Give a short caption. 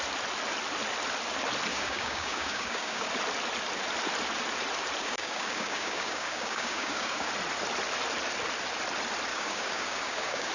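Shallow rocky river rushing steadily over stones.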